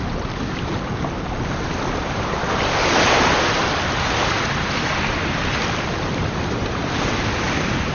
Small pier, sound of the waves
Zoom H6 +Rode NT4
Taitung County, Lanyu Township, 29 October 2014, 13:24